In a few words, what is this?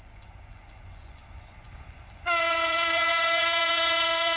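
train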